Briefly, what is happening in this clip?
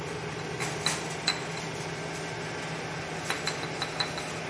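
Steady fan hum of a laminar-flow hood's blower.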